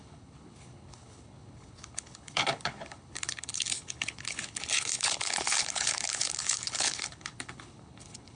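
Foil wrapper of a Pokémon trading-card booster pack being torn open and crinkled, starting with a sharp rip about two and a half seconds in and loudest a couple of seconds later.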